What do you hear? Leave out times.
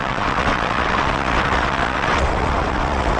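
Steady vehicle running noise, a continuous rumble and hiss with no separate events.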